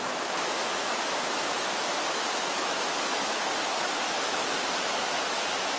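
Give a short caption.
Fast-flowing mountain river rushing and splashing over rocks and a stone weir as white water.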